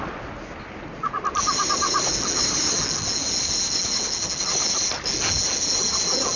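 Fast-forwarded outdoor audio: a quick run of short high chirps about half a second in, then a steady high-pitched whine that cuts off abruptly near the end.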